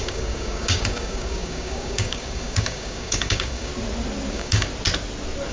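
Slow typing on a computer keyboard: about a dozen separate, faint keystrokes at uneven intervals, as the word "successfully" is typed out letter by letter.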